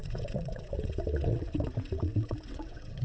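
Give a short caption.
Underwater ambience heard through a waterproof action-camera housing: a steady, muffled rush and rumble of water as a freediver swims.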